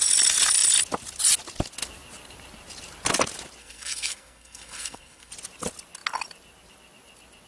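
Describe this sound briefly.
Handling noise from small metal parts of an Onan generator carburetor being worked on by hand: scattered clicks and light taps of metal on metal and on the bench.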